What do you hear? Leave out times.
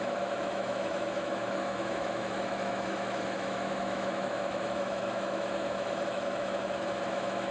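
Metal lathe running under power, its chuck spinning a bar while it is turned down: a steady machine hum with an even hiss.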